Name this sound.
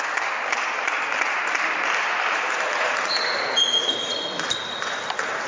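table tennis ball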